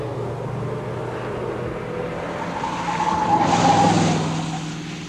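Triumph Stag prototype car driving along a test track, its engine running steadily, then swelling into a louder pass-by about three seconds in with a higher whine that drops slightly in pitch, before fading away.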